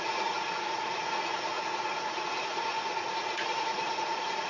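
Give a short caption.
Milling spindle driving a toothed gear cutter through a gear blank, cutting gear teeth: a loud, steady machining whine with a strong high tone throughout.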